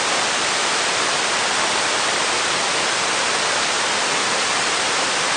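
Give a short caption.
Steady rushing of river water, an even hiss that does not change.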